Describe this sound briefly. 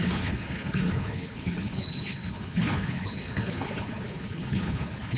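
Basketball game on a hardwood gym floor: a ball bouncing and running footfalls, with sneakers giving many short, high squeaks.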